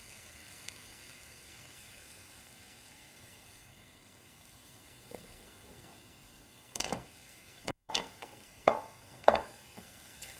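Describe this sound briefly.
Chopped vegetables sizzling in a sauté pan on a gas burner, a faint, steady hiss.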